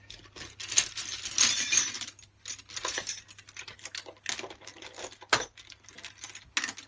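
Metal sockets and hand tools clinking and rattling irregularly as hands rummage through a tool bag.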